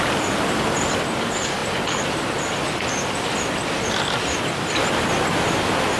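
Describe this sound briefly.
Steady hiss of a small river's running water.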